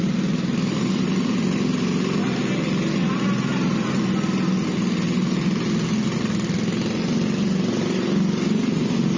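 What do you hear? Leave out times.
Single-cylinder four-stroke Honda Activa 110cc scooter engine in a homemade go-kart, running steadily at an even speed.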